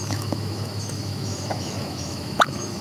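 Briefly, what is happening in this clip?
Wild turkey calling: two single sharp notes.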